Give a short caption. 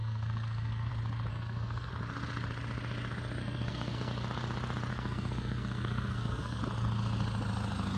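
Mack Titan truck's big diesel engine pulling hard under heavy throttle as the truck approaches, growing steadily louder.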